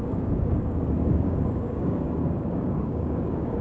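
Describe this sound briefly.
Steady low rumble of outdoor ambience, with no distinct events.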